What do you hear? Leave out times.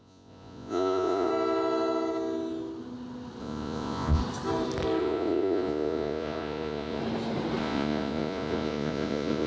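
NJ Transit locomotive's multi-chime horn sounding four blasts for the grade crossing.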